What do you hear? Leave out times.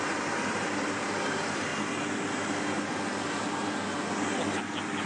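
Asphalt paver's diesel engine running steadily at a constant speed, heard from on board the machine.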